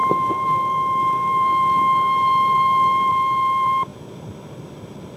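NOAA Weather Radio warning alarm tone: one steady high beep, the alert that precedes a tornado watch broadcast, which cuts off suddenly about three and a half seconds in, leaving radio static hiss.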